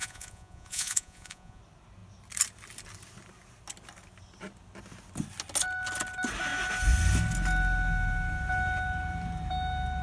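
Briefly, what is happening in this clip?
Keys jangle.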